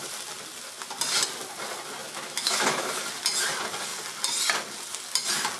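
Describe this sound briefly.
Day-old rice and peas sizzling in a hot carbon steel wok.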